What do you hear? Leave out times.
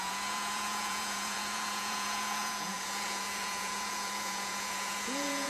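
Electric heat gun switched on with a couple of clicks.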